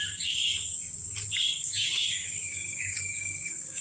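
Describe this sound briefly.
Birds chirping in short runs of high calls, over a steady high insect drone.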